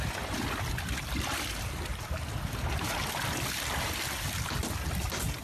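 Wind rumbling on the microphone on a boat at sea, with water washing along the hull. A few short sharp sounds come in the second half.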